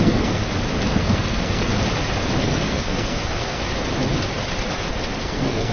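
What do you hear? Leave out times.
Steady rain falling on a wet surface.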